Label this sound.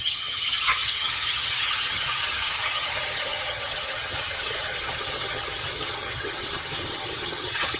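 water tap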